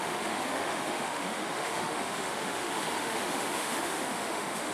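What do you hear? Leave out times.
Ocean surf washing onto a beach.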